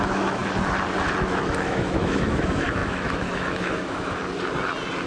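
Small helicopter in flight, its engine and rotor making a steady drone with a low hum.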